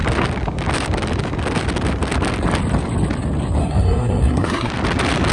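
Car driving along with heavy wind buffeting the microphone over a steady low road rumble.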